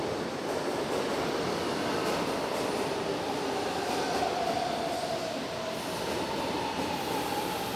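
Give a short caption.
São Paulo Metro subway trains at a station platform: a steady hum and rumble as one train pulls out.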